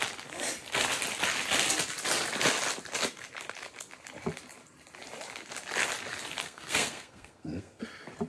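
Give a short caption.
Crinkling and rustling as a bundle of pipe cleaners is rummaged through and handled.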